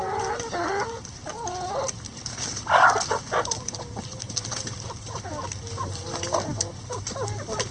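A flock of backyard chickens clucking: many short calls overlapping throughout, with one louder, rougher call about two and a half seconds in.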